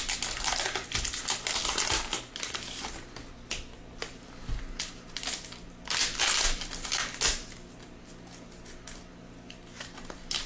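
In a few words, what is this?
pack wrapper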